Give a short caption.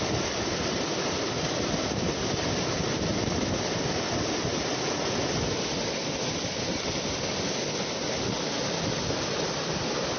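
Swollen floodwater rushing through a sluice in a brick-walled channel and along a stream in spate, a loud steady rush of water.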